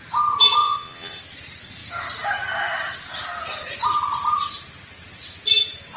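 Caged zebra doves (perkutut) calling: short clipped 'kuk' notes in three groups, about half a second in, about three and a half seconds in and near the end. Another bird gives a longer, rougher call in the middle.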